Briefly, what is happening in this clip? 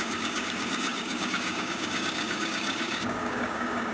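Metal lathe running, a cutting tool turning down a spinning metal bar with a steady cutting hiss over the motor and gearing.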